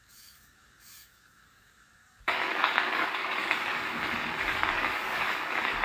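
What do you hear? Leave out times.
Edison Blue Amberol cylinder record starting to play on a horn phonograph.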